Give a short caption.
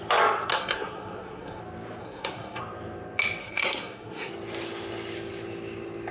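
Scattered sharp clanks and clinks of steel tools and parts handled in a shop press barrel vise, as a rifle barrel and its action wrench are freed and lifted out. A steady hum of shop machinery runs underneath.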